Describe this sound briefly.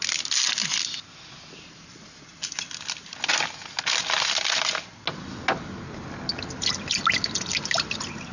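Handling noises of cooking preparation.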